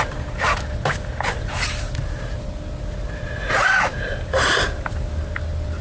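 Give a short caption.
Leather lacing cord pulled through punched slots in a leather pouch: a series of short, separate zipping rasps.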